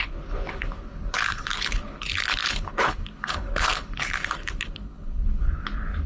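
Footsteps crunching on the forest trail, a close run of crackly steps in the middle that fades to quieter scuffs near the end.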